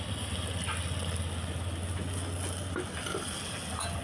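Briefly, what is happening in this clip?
Water poured from a steel jug into a clay pot of hot frying cherry tomato chutney, sizzling, with a few sharp clicks from a spoon stirring against the pot.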